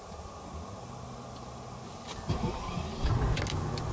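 Mercedes-Maybach S600's twin-turbo V12 being started, heard faintly from inside the cabin. The engine catches about three seconds in, and a low, steady idle takes over.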